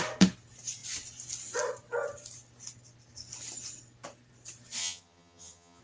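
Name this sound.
pet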